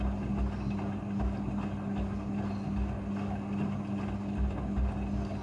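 Front-loading washing machine tumbling a wet blanket during the rinse: a steady motor hum with water sloshing and irregular low thuds as the heavy wet load drops in the drum.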